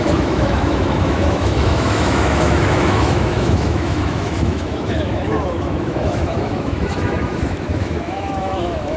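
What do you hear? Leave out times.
Busy city street: a steady low rumble of traffic with passersby talking.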